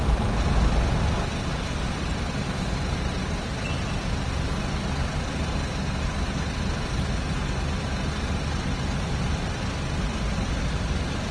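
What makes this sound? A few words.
car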